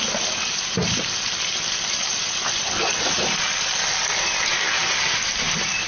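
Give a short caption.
Food sizzling in hot oil in a wok.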